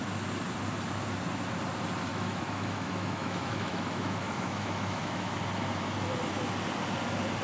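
Caterpillar D8R bulldozer diesel engines running steadily: a constant low drone under a broad rushing noise.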